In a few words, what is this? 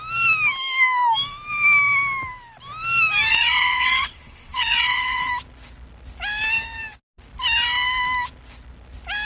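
cat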